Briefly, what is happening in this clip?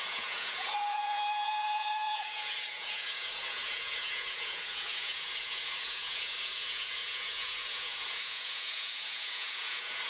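Hunslet Austerity 0-6-0 saddle-tank steam locomotive starting away with its train.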